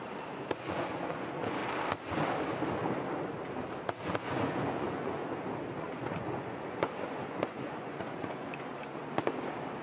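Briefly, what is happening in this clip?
Aerial fireworks shells launching and bursting: a series of sharp bangs and crackles at irregular intervals over a steady rushing noise.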